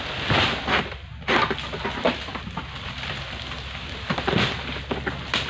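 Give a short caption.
An egrek, a long-poled oil palm sickle, cutting overgrown drooping fronds: sharp cracks and snaps as the blade bites and tears through the tough frond stalks.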